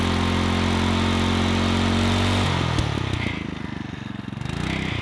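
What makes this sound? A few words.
small engine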